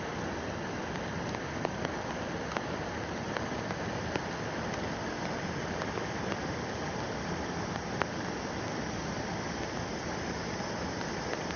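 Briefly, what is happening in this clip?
Steady rain falling, with many scattered sharp taps of drops striking nearby surfaces.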